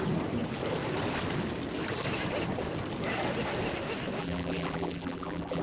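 Steady rushing wind on the microphone and water noise aboard a small fishing boat at sea.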